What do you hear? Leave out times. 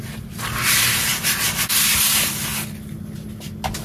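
A cleaning wipe rubbed over the surface of a laser-engraved mirror, wiping off the soot left by the engraving. The rubbing comes in spells.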